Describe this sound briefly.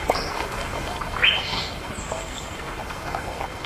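A creek trickling, with scattered chirps and calls of small birds.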